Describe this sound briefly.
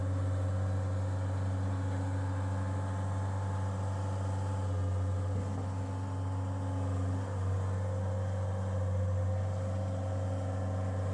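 Caterpillar CB334D tandem roller's diesel engine running steadily as the machine drives, a loud, even hum whose pitch shifts slightly now and then.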